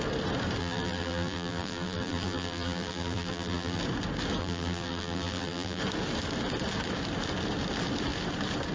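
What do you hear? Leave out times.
Rain on the windshield and tyres on a soaked highway, heard from inside a moving car.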